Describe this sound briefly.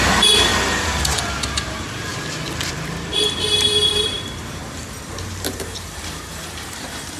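Handling noise as a Persian cat is held and syringe-fed liquid medicine.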